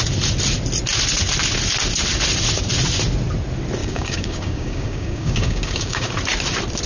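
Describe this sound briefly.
Hands handling and opening a small cardboard box: scattered knocks, taps and scrapes of cardboard.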